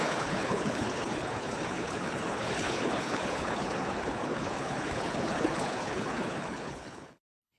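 Shallow river rushing over rocks in a rapid: a steady roar of moving water that fades out about seven seconds in.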